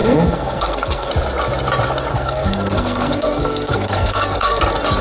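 Sliced mushrooms and bell peppers sizzling in a metal pan as a thick sauce is poured and scraped in from a metal saucepan. There is stirring and scraping, with many sharp metal-on-metal clicks and taps, loudest about three and a half to four and a half seconds in.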